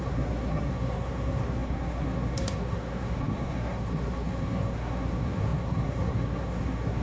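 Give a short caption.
Truck-mounted water well drilling rig running steadily, a constant engine rumble with a steady hum.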